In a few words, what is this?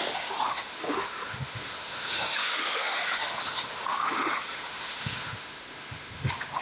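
sea waves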